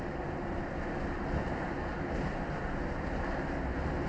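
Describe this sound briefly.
Cab noise of a moving lorry at road speed: steady low engine drone and tyre rumble with a faint constant hum.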